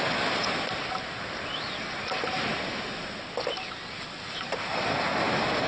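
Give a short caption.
Surf breaking on a sandy beach, waves crashing and washing up the sand.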